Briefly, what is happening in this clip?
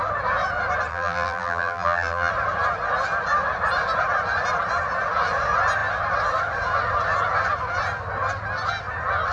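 Hundreds of geese honking together in a dense, continuous chorus.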